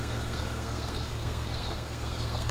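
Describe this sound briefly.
Small birds chirping faintly and intermittently over a steady low hum.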